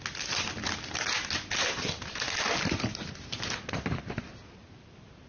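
Foil trading-card pack wrapper being torn open and crinkled by hand: a quick run of sharp crackling rustles lasting about four seconds, then it goes quiet.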